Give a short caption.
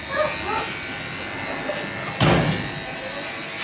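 Small corded electric pet clipper buzzing steadily as it trims a dog's fur.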